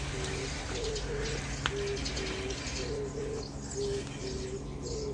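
A dove or pigeon cooing faintly: a run of short, low hooting notes, some coming in wavering pairs, with a single faint click about two seconds in.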